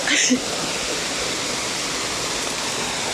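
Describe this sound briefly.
Steady rushing of a river waterfall cascading over rocks, an even hiss of water.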